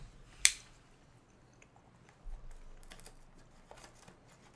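One sharp click about half a second in, then soft scattered clicks and light crinkling as snack packaging is handled at the table.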